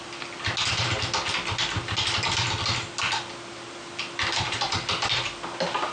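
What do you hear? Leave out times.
Typing on a computer keyboard: irregular runs of key clicks, with a faint steady hum underneath.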